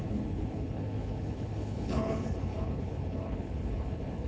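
Jet airliner engines and airflow heard from inside the cabin during the climb after takeoff: a loud, steady rumble and hiss. About one and a half seconds in, a brief higher tone sounds over it.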